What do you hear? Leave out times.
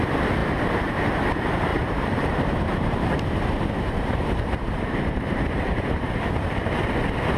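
Car driving at speed, heard from a camera on its hood: a steady rush of engine, tyre and wind noise with wind buffeting the microphone.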